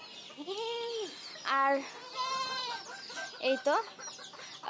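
Goats bleating for their feed, several drawn-out calls one after another, with hens clucking among them.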